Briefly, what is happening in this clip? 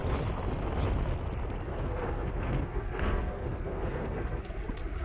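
Steady wind rumble on the microphone of a rider moving at speed on an electric unicycle, a loud deep roar mixed with road noise.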